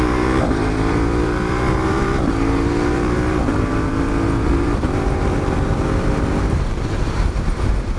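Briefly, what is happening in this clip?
KTM 1290 Super Adventure's V-twin engine accelerating hard through the gears with a Healtech quickshifter. The pitch climbs in each gear and drops sharply at each clutchless upshift. There are two runs of quick upshifts.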